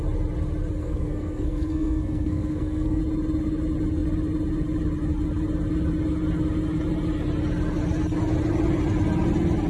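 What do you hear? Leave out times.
Excavator engine running steadily: a constant hum over a heavy low rumble as its arm pulls a silo over.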